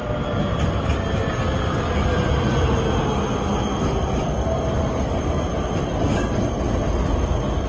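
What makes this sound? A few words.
tram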